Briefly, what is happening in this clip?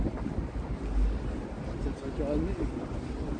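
City street ambience: a steady low rumble of traffic with wind buffeting the microphone, and voices of passers-by coming and going.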